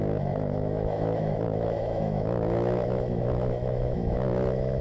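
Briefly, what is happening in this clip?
Grom-clone mini bike's small single-cylinder engine under way.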